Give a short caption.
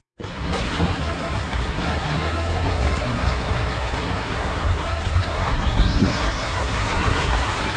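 Wind buffeting the camera microphone outdoors by the sea.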